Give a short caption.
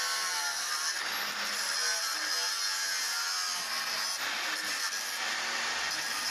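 Stick (arc) welding on a steel wheel: the electrode arc gives a steady crackling hiss.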